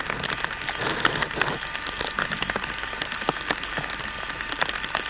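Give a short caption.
Rain pattering steadily, a dense hiss of fine drops, heard through a camcorder microphone.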